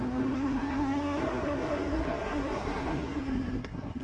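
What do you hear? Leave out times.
A dwarf race car's motorcycle engine heard from inside the car, at racing speed on a dirt oval. The pitch climbs steadily along each straight.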